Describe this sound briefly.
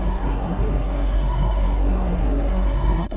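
Cabin sound of a VDL Citea electric bus: a steady low rumble of the ride with no engine note.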